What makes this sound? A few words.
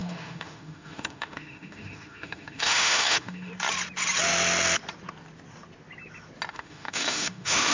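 power drill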